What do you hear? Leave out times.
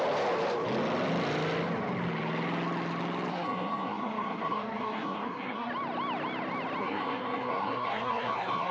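Police car sirens sounding a fast up-and-down warble, more than one siren at once, over the running engines of the chasing police cruisers.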